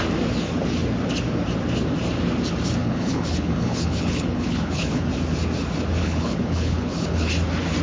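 A small paint brush working caliper paint onto a brake caliper: faint, quick scratchy brush strokes over a steady low hum, with a brief louder knock at the start.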